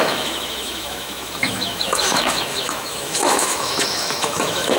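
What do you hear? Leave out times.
Tennis rally on a hard court.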